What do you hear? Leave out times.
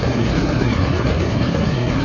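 Steady low machine hum, running evenly throughout with a constant low drone.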